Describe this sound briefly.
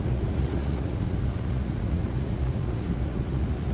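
Low, steady rumble of the engines of the large passenger ferry MV St. Pope John Paul II as it pulls away from the pier.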